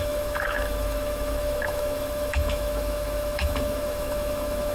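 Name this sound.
computer mouse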